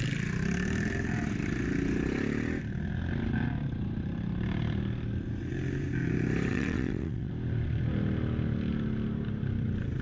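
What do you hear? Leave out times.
Quad bike (ATV) engine running and revving up and down as it rides a rutted dirt trail, with knocks and rattles from the machine over the bumps.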